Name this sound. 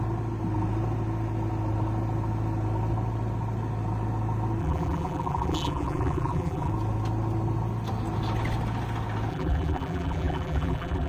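tractor engine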